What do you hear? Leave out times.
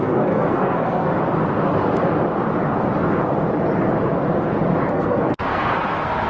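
Alaska Airlines Embraer 175 regional jet climbing out after takeoff, its twin GE CF34 turbofans making a steady jet roar.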